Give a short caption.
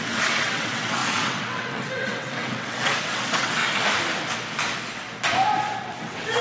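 Indoor ice-rink game sound: indistinct spectator voices and shouts over repeated sharp clacks and thuds of sticks, puck and boards.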